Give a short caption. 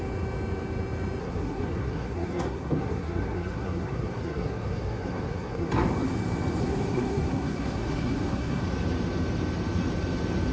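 DoAll C-9V 12-inch horizontal band saw running with a steady motor hum and whine, with several sharp metallic knocks as steel stock is handled on its table.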